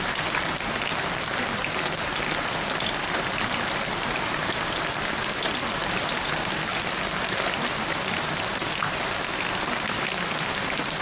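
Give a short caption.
Steady rain falling on a hard surface, a continuous wash of noise dotted with many sharp little drop ticks.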